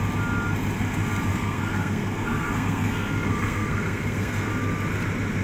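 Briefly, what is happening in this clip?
Heavy road-paving machinery running steadily with a low diesel engine hum.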